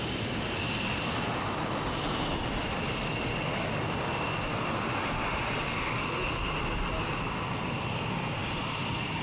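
F-15 fighter's twin jet engines running at taxi power: a steady rushing hiss with a thin high whine on top, growing louder near the end.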